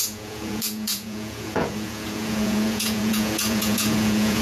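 A series of sharp metal clicks and light taps, with one heavier knock about two seconds in, from small airgun trigger-mechanism parts being fitted and tapped into place. A steady low hum runs underneath.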